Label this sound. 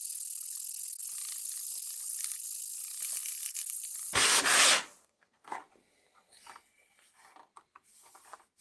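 wood scraping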